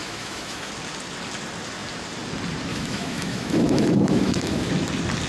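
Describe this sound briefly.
Steady rain falling.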